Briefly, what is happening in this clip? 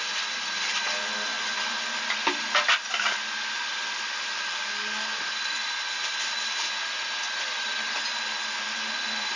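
Handling noise from unpacking loudspeakers: cardboard, foam and plastic wrapping scraping and rustling.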